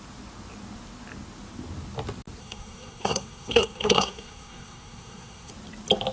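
Milk poured in a thin stream into glass bottles of mashed strawberries, giving a few short liquid splashes, most of them bunched about halfway through and one more near the end.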